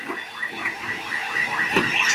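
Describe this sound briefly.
Busy street-stall ambience.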